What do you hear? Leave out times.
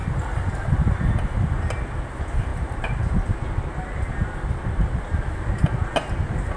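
A steel spoon stirs soaked sago pearls and crushed roasted peanuts in a stainless steel pot, giving irregular clinks and scrapes of metal on metal.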